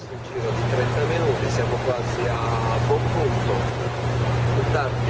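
A riverboat's engine humming steadily, with voices talking over it.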